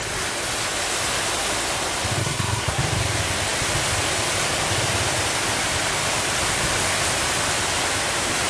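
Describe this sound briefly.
Steady roar of ocean surf breaking on the shore.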